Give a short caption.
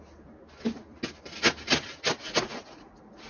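Metal snow shovel scraping across packed snow and scooping it up, in repeated short rasping strokes that come in quick clusters of two to four.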